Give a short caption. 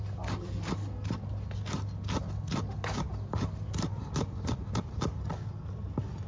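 Cleaver chopping red chilies and garlic on a wooden chopping board.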